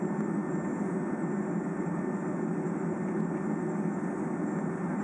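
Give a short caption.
Steady cabin drone inside a Boeing 757 taxiing on the ground, its jet engines running at low taxi thrust.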